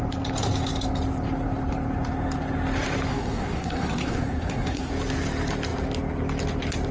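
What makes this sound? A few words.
hum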